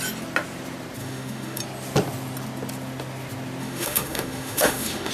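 Kitchen knife cutting a raw carrot on a wooden cutting board: a few irregular knife strikes through the carrot onto the board, the loudest about four and a half seconds in. A steady low hum runs underneath.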